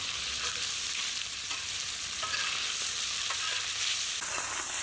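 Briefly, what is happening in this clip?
Marinated shark fish pieces sizzling in hot oil on a large flat iron pan, a steady hiss of frying with scattered sharp crackles and pops.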